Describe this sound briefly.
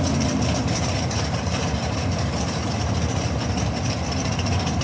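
Top Sportsman drag-race car engines.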